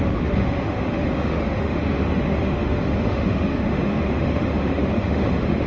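Floating jet aerator running steadily: the motor on the pontoon hums with a faint steady tone over the rush of water churned into foam by its jet.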